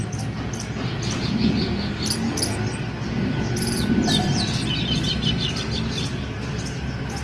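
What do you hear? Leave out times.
Small birds chirping in the background.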